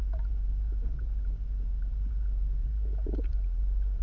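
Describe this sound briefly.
Underwater ambience picked up by a submerged camera: a steady, muffled low rumble with scattered clicks and knocks.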